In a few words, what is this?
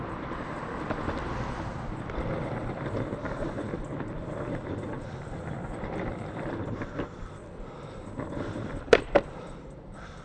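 longboard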